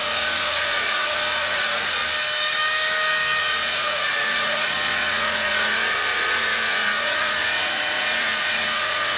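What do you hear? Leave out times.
Corded electric drill drilling into the ceiling: four short trigger pulls, each motor run winding down in falling pitch.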